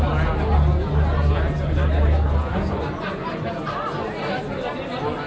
cologne, konrad adenauer ufer, rheintriaden, c/o pop publikum
fachsimpelndes multiplikatorenpublikum bei der eröffnung der c/o pop 2008
soundmap nrw:
social ambiences, topographic field recordings
August 2008